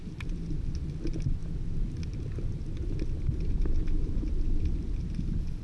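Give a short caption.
Underwater ambience heard through a camera's waterproof housing: a steady muffled low rumble with scattered faint clicks and crackles.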